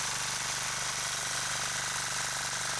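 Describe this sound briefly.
Rotakt walk-behind tractor's engine running steadily as its rotary tiller churns the orchard soil.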